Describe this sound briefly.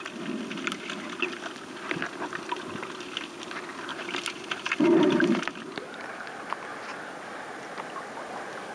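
Water heard through a waterproof camera's microphone as it moves underwater: a muffled wash scattered with many fine crackling clicks.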